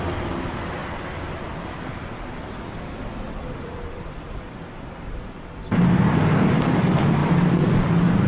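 City street traffic noise: a steady rumble of passing cars that jumps abruptly louder and heavier about five and a half seconds in.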